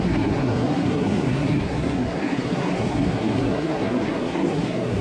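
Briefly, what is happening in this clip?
Freight train of autorack cars rolling past at close range: a steady rumble of steel wheels running on the rails.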